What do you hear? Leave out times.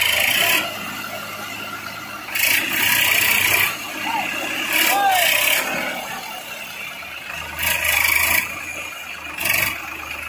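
Tractor three-cylinder diesel engines working hard under load as a Massey Ferguson 7250 DI tows a Swaraj 744 and its rotavator, bogged in wet mud. The engine sound comes in repeated surges.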